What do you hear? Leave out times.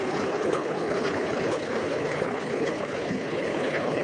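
Engine running steadily under a broad rushing noise, with a high hiss that swells up and fades several times.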